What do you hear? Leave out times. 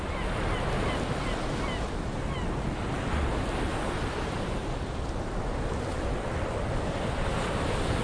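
Ocean waves breaking against a seawall and washing over the promenade.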